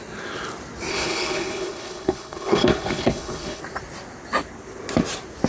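Handling noise: several short, sharp taps and knocks, the loudest a little over two and a half seconds in, as a hand and phone brush and bump against the wooden box of a Flow Hive 2 beehive.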